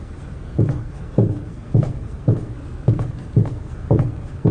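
Footsteps of people walking, a steady series of sharp steps about two a second, beginning about a second in.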